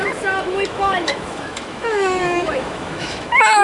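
A toddler boy crying after hitting his face: short wailing cries, then a long, steady, high wail that starts near the end. The blow has split his lip.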